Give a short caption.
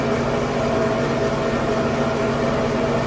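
Light-and-fan combination unit running steadily.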